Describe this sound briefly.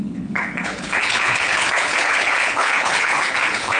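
An audience applauding.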